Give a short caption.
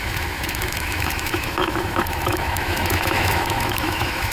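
Airflow rushing over a pole-mounted camera's microphone during a paraglider flight: a steady wind noise with scattered irregular clicks and taps.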